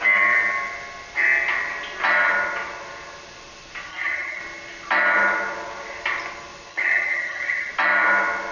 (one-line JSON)
{"date": "2021-10-04 23:30:00", "description": "Grill covered drain...light autumn rain...", "latitude": "37.85", "longitude": "127.75", "altitude": "125", "timezone": "Asia/Seoul"}